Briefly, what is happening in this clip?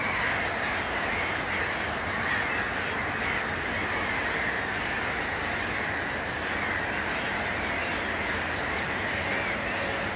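Wetland bird chorus: many birds calling at once, a steady, dense mass of overlapping calls.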